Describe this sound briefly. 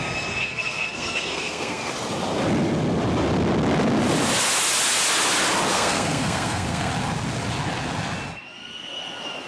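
F-35 Lightning II jets' Pratt & Whitney F135 turbofan engines, heard across several spliced clips.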